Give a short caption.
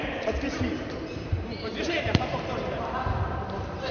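Futsal players shouting to each other in a large echoing sports hall, with the ball being kicked and bouncing on the hard court floor.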